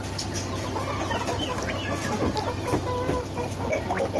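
Domestic chickens clucking, scattered short calls, with a few louder ones near the end.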